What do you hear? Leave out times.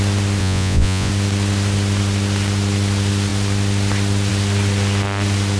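Steady electrical mains hum with a layer of hiss, broken by a few sharp clicks spread across the stretch. This is the noise floor of a silent newsreel transfer that has no soundtrack of its own.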